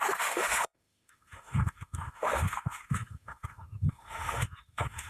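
Shallow, muddy river water splashing and sloshing in short bursts, the strongest right at the start, as bare feet and hands move through it, with low thuds in between.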